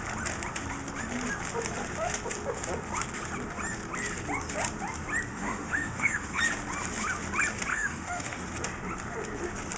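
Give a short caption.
Twelve-day-old Scottish terrier puppies squeaking and whimpering: many short, high, rising squeaks, scattered and overlapping.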